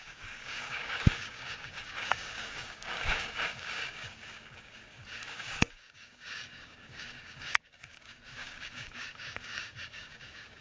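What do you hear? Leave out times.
Rustling and scraping from a GoPro strapped to a dog as it moves its head through the grass, with a handful of sharp knocks and clicks on the camera housing.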